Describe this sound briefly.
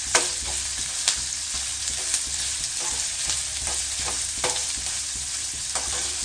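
Sliced onions, garlic cloves and dried red chillies sizzling steadily in hot oil in a metal kadai. A perforated metal ladle stirs them, scraping and clinking against the pan at irregular moments.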